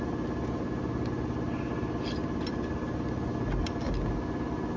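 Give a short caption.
Steady low hum of running machinery, with a few small metallic clicks as a hex key works the set-screw collars on a paper folder's perforating shafts.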